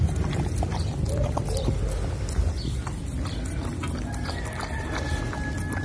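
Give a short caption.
Puppies lapping milk and chewing dry kibble from a metal tin: a run of quick wet licks and small crunching clicks.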